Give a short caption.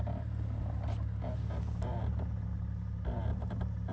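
Jeep Cherokee XJ engine running steadily at low revs.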